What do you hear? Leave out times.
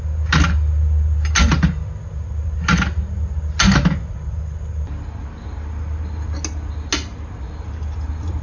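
Coins and steel washers clinking and clattering on a wooden workbench, among scattered sharp metallic clicks of parking meter parts being handled.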